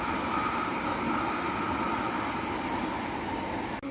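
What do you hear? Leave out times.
Shinkansen bullet train running past on an elevated track: a steady rushing rolling noise.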